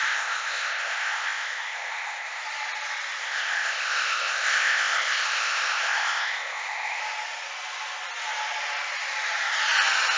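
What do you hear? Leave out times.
A 175-rpm rotary floor machine running with a pad on carpet, a steady motor whir and pad scrubbing that swells and fades as the machine is swung from side to side. This is the agitation pass of a very-low-moisture (VLM) carpet clean.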